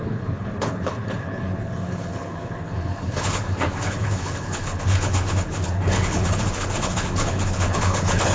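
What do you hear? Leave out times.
Siemens Avenio low-floor tram running on street track: a steady rumble of wheels on rail, with a whine from the electric traction drive that drifts up and down in pitch.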